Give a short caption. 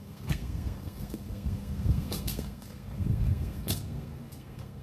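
A tree climber's gear clicking and knocking as he climbs the trunk.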